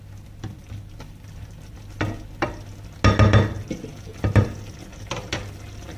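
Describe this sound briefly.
A spatula stirring pork and mushrooms in a simmering sauce in a frying pan, making scattered taps and scrapes against the pan over a faint sizzle.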